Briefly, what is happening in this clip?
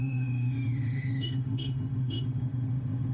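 Motorcycle engine idling steadily.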